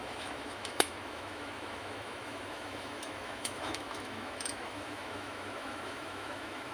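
Gas stove burner hissing steadily under a roti held over the open flame, with one sharp metallic click of steel tongs about half a second in and a few lighter clicks near the middle.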